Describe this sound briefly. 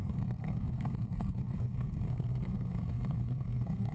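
Loud, steady wind rumble on a bike-mounted GoPro's microphone riding in a bunch of racing road bikes, mixed with road and tyre noise from the concrete surface.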